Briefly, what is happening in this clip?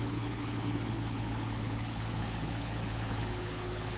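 A New Holland skid-steer loader's diesel engine running steadily at working speed while it loads hay.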